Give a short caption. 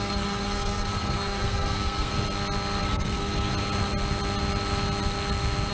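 FPV model aircraft's motor and propeller running at a steady throttle, a constant multi-tone whine over wind rushing past the onboard camera's microphone.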